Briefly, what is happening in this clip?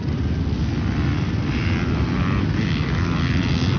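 Several off-road race motorcycle and ATV engines running together, a steady engine drone.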